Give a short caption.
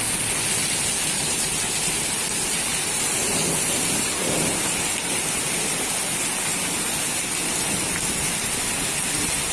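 Heavy rain pouring onto concrete pavement: a dense, steady hiss with a few sharper drop taps.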